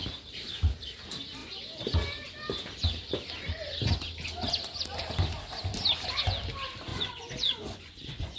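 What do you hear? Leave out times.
Short bird chirps and calls, with scattered low thumps and clicks.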